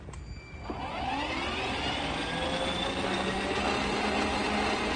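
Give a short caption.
Electric drive motor and gearbox of a 12V kids' ride-on car spinning a wheel.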